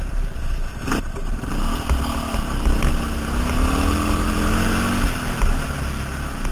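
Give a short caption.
Quad bike (ATV) engine running under a rider on a dirt road, its pitch rising and falling repeatedly as the throttle is worked, over a steady low wind rumble on the microphone.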